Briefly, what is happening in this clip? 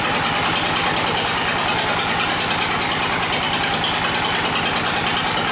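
Sawmill log bandsaw running steadily, its blade cutting lengthwise through a bayur log over the hum of its drive engine.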